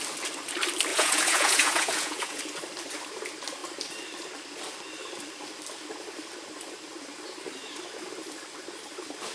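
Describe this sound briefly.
Shallow rocky creek trickling steadily over stones.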